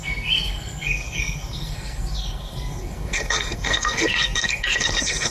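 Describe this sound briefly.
Birds chirping with scattered short calls over a low steady rumble.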